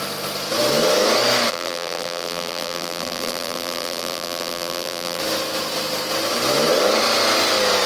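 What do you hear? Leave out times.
A steady hum.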